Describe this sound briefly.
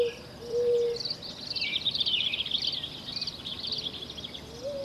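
Birds.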